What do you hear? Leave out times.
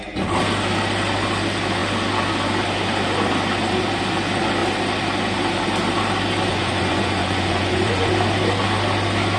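Bosch Serie 4 front-load washing machine running with a steady low hum over a rushing noise.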